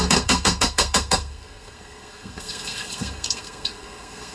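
A quick run of about eight sharp taps in the first second and a half as the last of the hot sauce is knocked out of a measuring cup into an Instant Pot, followed by a few faint clinks.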